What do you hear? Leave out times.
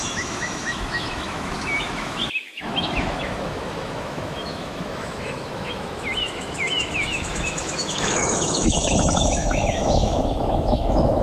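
Steady rushing of a swollen, muddy river in flood, with birds chirping over it several times.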